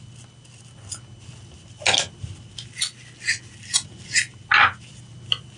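Short, sharp cleaning strokes on the inside of a freshly soldered USB-C charging port, about two a second, starting about two seconds in.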